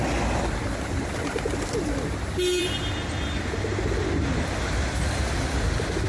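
Rock pigeons cooing softly over a steady low rumble, broken by a single short, loud horn toot a little before halfway. A pigeon's wings flap near the end.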